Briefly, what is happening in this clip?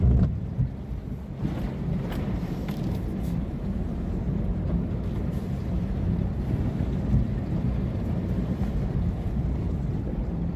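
Steady low rumble of a car driving through floodwater, heard from inside the cabin.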